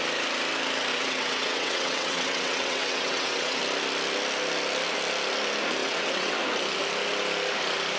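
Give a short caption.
Stock garden tractor's small engine running hard under load as it drags a weight sled through dirt: a steady engine drone with a loud hiss over it.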